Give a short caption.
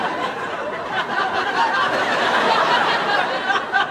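Audience laughing.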